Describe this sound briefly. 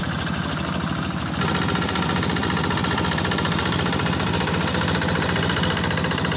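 Kubota single-cylinder diesel of a Quick G1000 Boxer hand tractor, fitted with a very long exhaust pipe, running steadily with a knocking beat while it pulls through paddy mud.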